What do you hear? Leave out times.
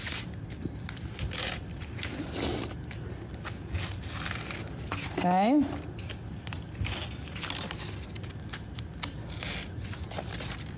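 X-Acto craft knife cutting through two layers of cardboard in short, irregular scraping strokes, the board being turned against the blade.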